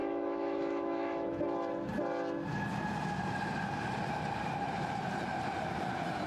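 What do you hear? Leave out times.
Union Pacific freight locomotives sounding a multi-chime air horn in long blasts for a grade crossing.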